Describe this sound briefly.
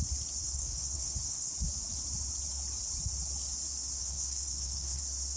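A chorus of cicadas, a steady high-pitched shrill that holds unbroken at an even level.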